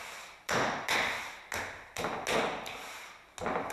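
Bare hands slapping a lump of wet modelling clay, about seven sharp slaps under a second apart, beating it into a compact block to press the air out before it is bagged for storage.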